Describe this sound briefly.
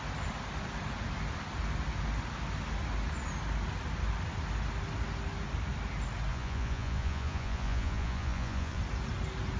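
Steady low outdoor rumble, with a few faint, short, high bird chirps.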